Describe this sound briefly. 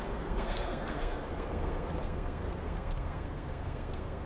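A few knocks and bumps from a hand-held phone being carried over a steady low rumble.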